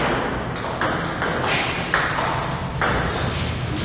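Table tennis rally: the plastic ball clicks sharply off the rubber bats and bounces on a STAG table, about two hits a second.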